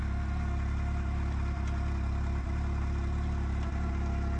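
An engine idling steadily at an even pitch, with a deep hum and no revving.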